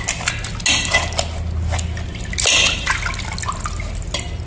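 Water splashing and dripping in a steel pot as bitter gourds are rubbed and washed by hand, with two sharper, louder sounds about a second in and near three seconds.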